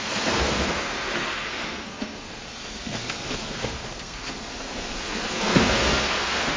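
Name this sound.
sea waves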